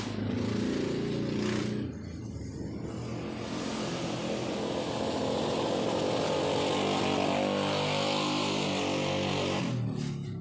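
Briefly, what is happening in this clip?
A motor vehicle engine running loud and revving, its pitch shifting.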